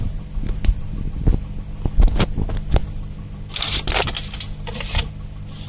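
Phone camera handling noise: scattered knocks against the microphone, the sharpest a little over one and a half seconds in, and a brief rustle about three and a half seconds in, over a steady low hum.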